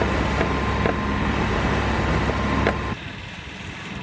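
Sailboat's Yanmar inboard diesel running steadily at cruising revs, with a few faint clicks. About three seconds in, it cuts off abruptly to quieter wind and open-air background noise.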